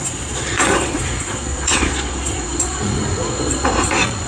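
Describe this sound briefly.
A metal spoon stirring masala gravy that has just been thinned with water in a frying pan, knocking and scraping against the pan in irregular clinks.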